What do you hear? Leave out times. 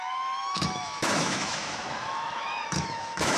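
Aerial fireworks.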